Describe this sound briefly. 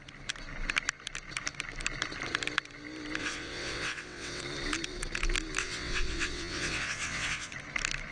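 ATV engine running and revving up and down on an off-road ride.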